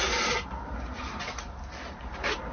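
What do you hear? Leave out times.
Cardboard shipping box being opened by hand: its pre-slit flaps are pulled apart and folded back, with irregular rubbing and scraping of cardboard and a few sharp clicks.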